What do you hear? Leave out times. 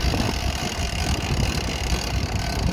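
Sportfishing boat's engine running steadily at sea.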